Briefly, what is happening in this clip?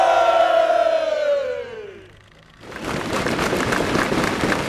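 Celebrating team members and spectators.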